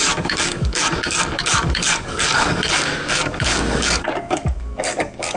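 Hand ratchet clicking in short, irregular strokes, with metal scraping, as the steering rack's mounting bolts are run down but not torqued.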